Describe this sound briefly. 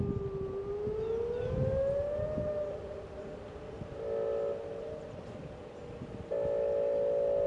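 Outdoor tornado warning sirens sounding for a test.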